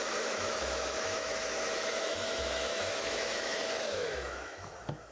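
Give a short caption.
Hairdryer running and blowing hot air onto an aluminium plate glued over a cracked phone screen, to soften the screen's adhesive.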